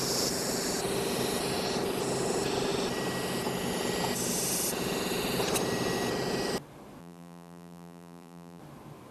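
TIG welding arc on a stainless steel exhaust collector: a steady buzzing hiss with a steady tone under it. It stops about six and a half seconds in, leaving only faint room hiss.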